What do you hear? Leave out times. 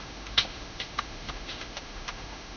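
Eating sounds.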